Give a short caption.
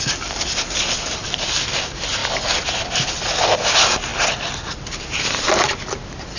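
Soft fabric rustling and handling as hands pull a knitted cover off a ball-jointed doll's head.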